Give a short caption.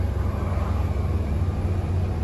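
Volvo B7TL double-decker bus's diesel engine running hard under load, heard from inside the lower deck.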